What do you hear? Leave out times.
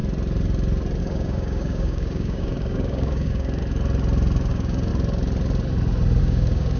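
Engine of a small passenger sea bus boat running steadily under way, a constant drone with a low rumble.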